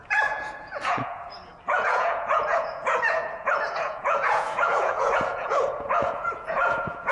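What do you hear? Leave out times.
Hunting dogs bay-barking at wild boar.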